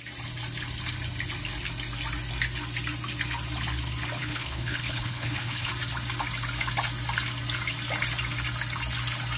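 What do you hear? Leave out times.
Steady rushing of running water, with scattered small clicks through it.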